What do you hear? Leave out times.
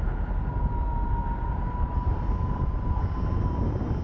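Wind rushing over the camera microphone of a paraglider in flight, a steady low buffeting. A thin, wavering tone comes and goes above it.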